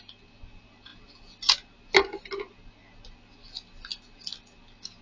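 Scissors and a small cardboard box being handled and opened: scattered light clicks, snips and scrapes, with two louder snaps about one and a half seconds in.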